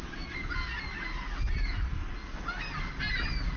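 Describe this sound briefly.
Birds calling outdoors, a scatter of short rising-and-falling calls, with wind rumbling on the microphone.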